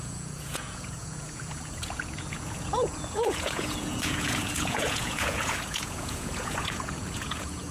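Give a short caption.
Footsteps wading and splashing through shallow muddy water, with rustling plants and scattered knocks.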